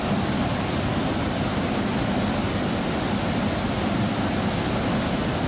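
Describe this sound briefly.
Steady rush of flowing water.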